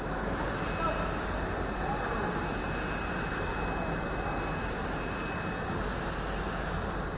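Steady mechanical noise of factory machinery in a large hall, with a faint high whine, fading out at the very end.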